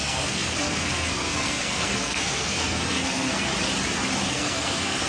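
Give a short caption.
Steady, even rush of water.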